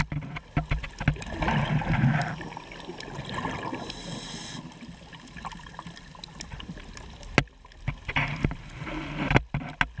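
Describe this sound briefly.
Scuba diver breathing through a regulator underwater.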